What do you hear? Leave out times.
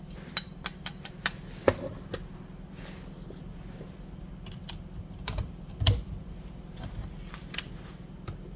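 Hand ratchet clicking as the bolts holding the carburetor to the intake manifold are loosened.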